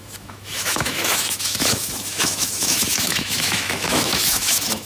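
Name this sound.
paper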